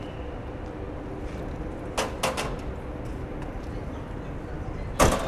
Gare de Lyon, Paris, France - Gare de Lyon station
Taking the train in the Paris station 'Gare de Lyon'.
27 December 2016, 17:50